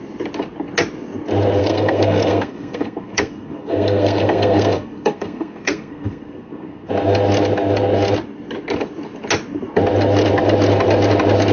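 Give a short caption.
Electric sewing machine stitching a seam in seven short runs.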